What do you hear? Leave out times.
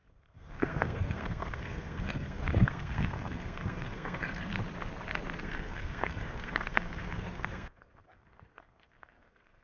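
Mountain bike tyres crunching and rattling over a loose, rocky gravel track in uneven crackles.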